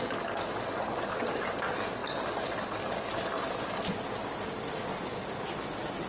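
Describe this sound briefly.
A pot of rice water boiling on a gas stove, a steady bubbling hiss. A few light clicks come from a metal wire-mesh ladle knocking against the pots as the rice is scooped across.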